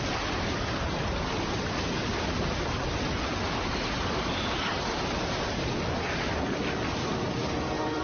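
A loud, steady rushing roar of noise with no clear tones, holding even throughout.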